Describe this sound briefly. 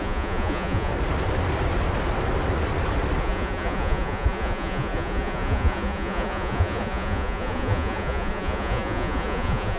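Roller coaster train running along the track at speed: a loud, steady rumble with a rapid clatter of wheels on the rails.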